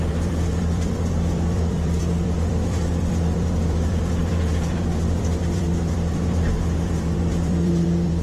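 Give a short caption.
New Holland grape harvester running steadily as it works along the vine row, a constant, even engine-and-machinery drone heard from inside the cab.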